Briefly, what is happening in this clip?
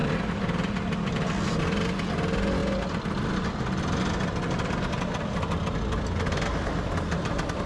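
Motor scooter engines running steadily.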